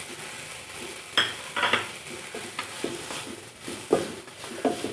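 Wooden spatula stirring and scraping a crumbled paneer mixture around a nonstick frying pan, with irregular scrapes and knocks from about a second in, over a faint sizzle of frying.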